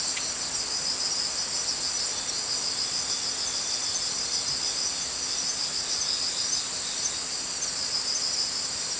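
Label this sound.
insects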